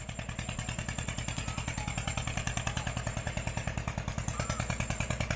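Motorboat engine chugging steadily at about seven beats a second. It starts abruptly and grows slightly louder.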